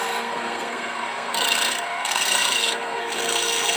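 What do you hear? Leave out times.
Wood lathe running while a small hand chisel scrapes the spinning teak workpiece: a steady motor hum under an uneven, rasping scrape that swells and fades as the tool bites.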